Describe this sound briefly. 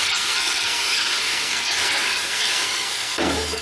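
Beef and spices sizzling in hot oil in an aluminium pressure cooker.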